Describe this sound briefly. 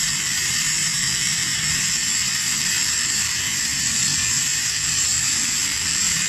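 LPG welding torch flame hissing steadily, with a low hum underneath, as it heats an aluminium engine cylinder block for welding.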